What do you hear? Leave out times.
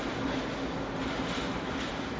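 BR Class 08-type diesel shunter's engine running as the locomotive moves slowly along the yard tracks, with occasional clanks and clicks from the wheels and running gear.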